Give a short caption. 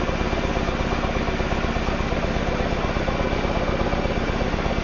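Belliss & Morcom high-speed steam engine and DC generator running smoothly, a loud, fast, even beat.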